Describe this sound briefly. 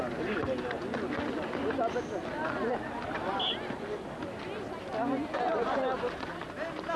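Crowd of basketball spectators chattering and calling out, many voices overlapping, with a few scattered sharp ticks.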